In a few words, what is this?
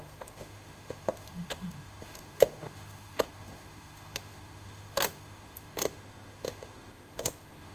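slime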